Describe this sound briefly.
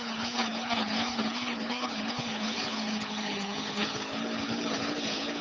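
Modified four-cylinder garden tractor engine running flat out under load as it drags a weight-transfer pulling sled, a steady high-pitched drone held at near-constant revs.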